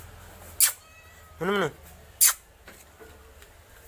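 A domestic cat meowing once, a short call that rises and falls in pitch about halfway through, with a sharp click shortly before it and another shortly after.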